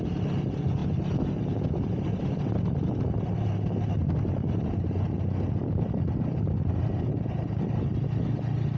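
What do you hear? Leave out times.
Motorcycle engine running steadily while riding, its pitch holding fairly even throughout.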